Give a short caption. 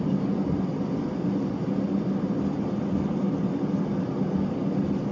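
Steady cabin drone inside an Airbus A320-200 as it taxis: the engines at low taxi power and the cabin air system make a constant low hum.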